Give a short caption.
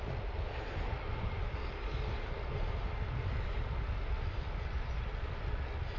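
Wind rushing over the microphone with tyre noise from an e-bike riding along a road at about 25 km/h, a steady low rumble throughout.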